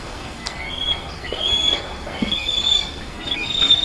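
A songbird singing: a run of clear whistled notes that glide up and down in several short phrases.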